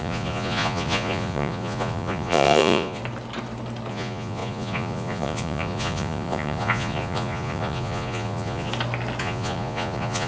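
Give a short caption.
Broth bubbling at a boil in a stainless steel skillet, with many small crackles over a steady low hum.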